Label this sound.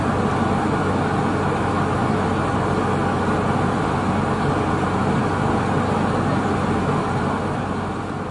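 machine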